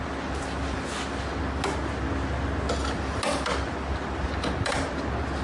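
A few sharp clicks and taps as a screwdriver and small parts are worked into the corner fitting of a plastic subwoofer cabinet; the loudest comes about three and a half seconds in. A steady low hum runs underneath.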